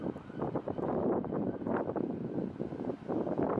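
Wind buffeting the camera's microphone in gusts, an uneven rumbling rush.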